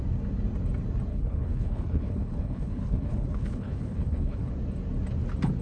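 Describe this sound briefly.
Car interior road noise while driving on an unpaved dirt road: a steady low rumble of engine and tyres, with a few faint ticks and rattles.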